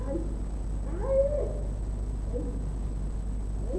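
A woman's faint, high whimpering moans: a few short cries that rise and fall in pitch, the longest about a second in.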